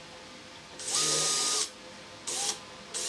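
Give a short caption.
Cordless drill drilling small pilot holes into wood through a steel hinge, in three short bursts of steady motor whine that start and stop sharply. After the third burst comes a rougher, wavering sound.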